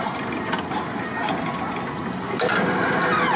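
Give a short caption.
Dockside crane's hoist running with a steady mechanical hum while it lifts a wooden sailboat mast, with a few sharp knocks and clicks of the rigging and fittings.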